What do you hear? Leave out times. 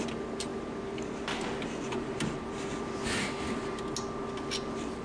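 Scattered small clicks and scrapes of hands fitting bolts and parts into a 3D printer's extruder assembly, over a faint steady hum.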